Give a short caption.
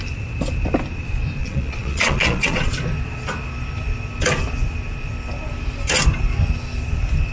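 Metal kitchen tongs clicking against a grill grate and a plastic tub as chicken wings are picked up and dropped in.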